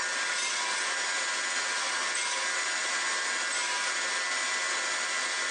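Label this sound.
table saw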